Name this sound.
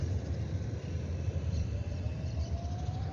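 siren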